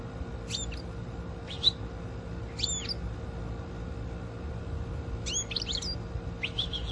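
European goldfinch calling: three short, sharp chirps about a second apart, then quicker runs of twittering notes in the second half. A steady low hum and rumble lies underneath.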